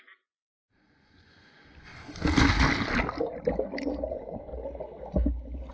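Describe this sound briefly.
Water gurgling and sloshing around an underwater camera as a diver moves through the water.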